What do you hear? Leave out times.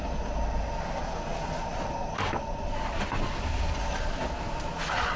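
A long wooden baker's peel scraping across the stone floor of a bread oven and knocking against it.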